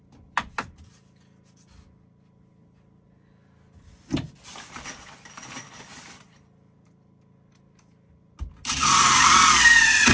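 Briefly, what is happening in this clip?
Woodworking sounds: a run of knocks and thuds, a few scattered shorter clatters.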